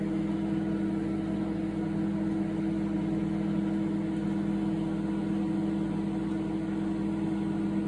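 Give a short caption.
Microwave oven running with a steady hum.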